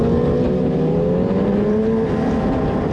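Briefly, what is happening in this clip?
Many sport-bike engines running together in a pack, several at once rising and falling in pitch as they rev and shift, over a constant low rumble.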